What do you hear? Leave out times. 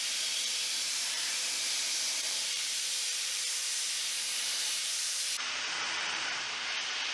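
Adam's Polishes Air Cannon car dryer blowing air through its nozzle onto a wet tire sidewall, drying it touch-free.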